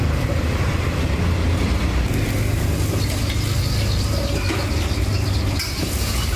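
A loud, steady low rumble, like a motor or burner running.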